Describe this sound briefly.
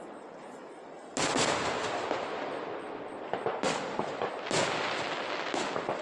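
Aerial fireworks shells bursting.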